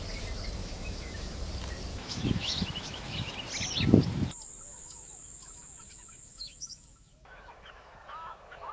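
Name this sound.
birds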